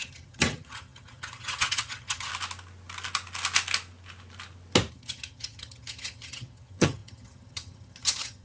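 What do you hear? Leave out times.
Fast plastic clicking and clacking of a 3x3 speedcube being turned by hand, in bursts with short pauses between runs of turns, with an occasional louder knock.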